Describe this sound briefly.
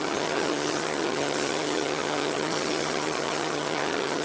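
Woodworking CNC router running.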